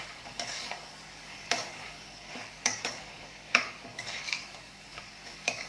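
A spatula stirring and sautéing pieces of mutton in a thick spice masala in a steel pressure cooker, with irregular scrapes and knocks against the pot wall every half second to a second.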